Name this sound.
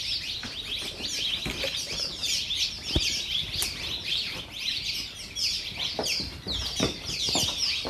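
animal chorus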